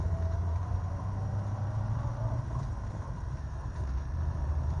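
Car engine and road rumble heard from inside a moving car's cabin: a steady low drone that eases slightly about three and a half seconds in, then picks up again.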